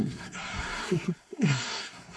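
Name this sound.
cordless drill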